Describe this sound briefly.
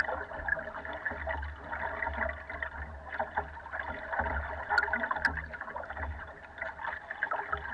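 Lake water sloshing and gurgling steadily against the side of a moving wooden boat's hull, heard close to the waterline, over a constant low rumble, with a few faint clicks here and there.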